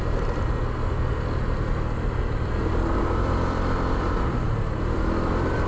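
Scooter engine running while riding along a cracked concrete road, under a heavy low rumble of wind on the microphone. A faint engine note comes through more clearly in the second half.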